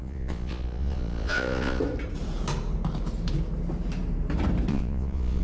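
Luggage being moved: a suitcase pulled along and bags knocked about, with clatters around one and a half and two and a half seconds in and a heavier thump about four and a half seconds in, over a steady low hum of ship machinery.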